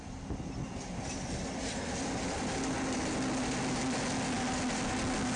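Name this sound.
freight train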